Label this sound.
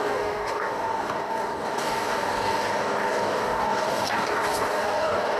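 spray gun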